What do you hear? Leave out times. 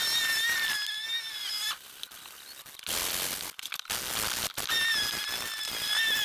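Hand sanding a hardwood panel with a round sanding block: scratchy rubbing strokes of sandpaper on wood.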